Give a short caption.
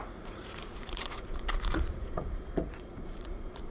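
Foil wrappers of hockey card packs being torn open and crinkled by hand, in several separate bursts of tearing.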